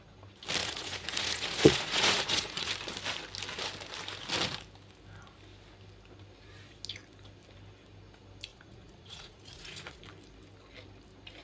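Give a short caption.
Biting and chewing boiled corn on the cob: small crunches and clicks of kernels scattered throughout.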